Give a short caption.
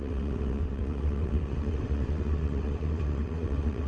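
Steady, loud cabin noise of an aircraft in flight: engine and airflow rumble heard from inside the cabin of a reduced-gravity research plane.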